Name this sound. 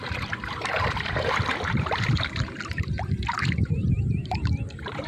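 water splashing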